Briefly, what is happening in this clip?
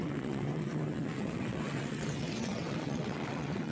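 Motorcycle engine running steadily while riding at speed, with wind and road noise over it.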